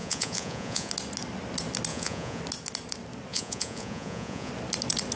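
Small three-dial luggage combination lock clicking as its metal dials are turned number by number and the shackle is pressed in after each turn to test it: an irregular run of small, sharp clicks, a few a second.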